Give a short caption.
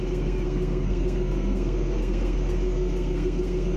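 Narrow-gauge diesel locomotive engine running steadily at a low, even pitch, close by.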